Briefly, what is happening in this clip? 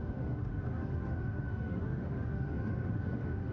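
Boeing 737-600's CFM56-7B turbofan engines at takeoff power, heard from a cabin seat beside the wing: a loud, steady rush with a constant high whine through the takeoff roll and climb-out.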